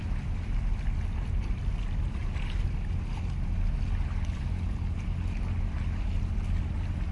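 Wind buffeting the microphone in a steady low rumble, with sea waves washing against the concrete tetrapods of a breakwater.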